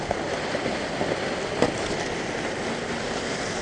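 Water of a partly frozen waterfall rushing steadily under the ice, with one short click just before halfway.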